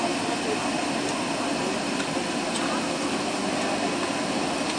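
Steady airport background noise: a constant, even rush with no distinct events.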